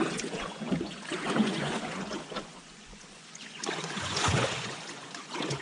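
Canoe paddles dipping and splashing in fast-flowing river water, with water gurgling around the hull, in two swells of splashing.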